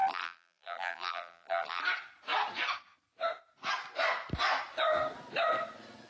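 Puppies barking: a quick run of short, high-pitched barks that stops about five and a half seconds in, with a dull thump partway through.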